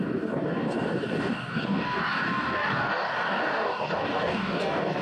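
Airbus A319CJ's two CFM56-5B turbofan engines at takeoff thrust as the jet lifts off and climbs away: a loud, steady jet roar with a higher whine strongest in the middle.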